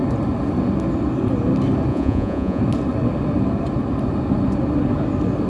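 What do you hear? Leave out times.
Steady roar of an LPG gas burner under a large steel cooking pot.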